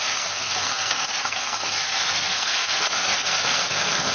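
Hot oil sizzling steadily in a kadai as ginger paste is added to a tadka (tempering) of whole spices.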